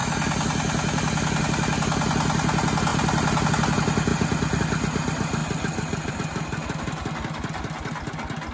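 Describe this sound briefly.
25 hp single-cylinder Chinese diesel engine running.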